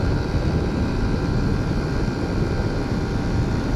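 Steady rush of wind on the microphone over a Honda C90 Cub's small four-stroke single-cylinder engine held at cruising speed on the open road.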